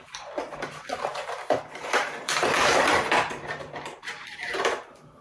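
A cardboard Funko Pop box and its plastic insert being handled as the figure is slid out: irregular crinkling, rustling and clicking, busiest and loudest a little past halfway through.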